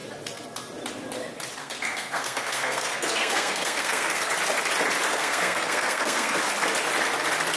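Audience applauding: scattered claps at first, thickening into steady, loud applause about two seconds in.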